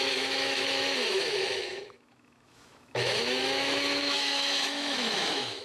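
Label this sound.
electric motor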